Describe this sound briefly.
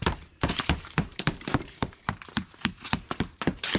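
Rubber mallet striking thick freezing-rain ice glaze on a truck's windows and body.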